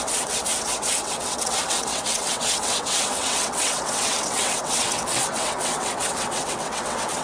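Brush scrubbing quickly back and forth over the rough stucco face of a column, working in Dryvit stucco patch material, in rapid strokes several a second. The scrubbing loosens little bits of sand from the finish.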